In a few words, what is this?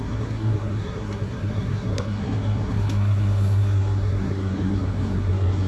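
car engine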